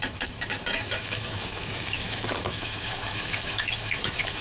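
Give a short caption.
A tempura-battered cabbage leaf frying in hot sunflower oil in a saucepan, the oil crackling and popping densely from the moment the leaf goes in.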